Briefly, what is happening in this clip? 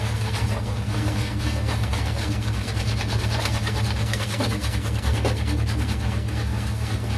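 Shaving brush being worked briskly through shaving-soap lather: a continuous wet, fast crackling swish.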